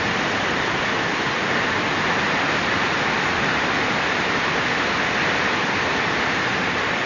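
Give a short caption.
Rain on the metal roof of a steel shop building, heard from inside as a steady, even rush of noise.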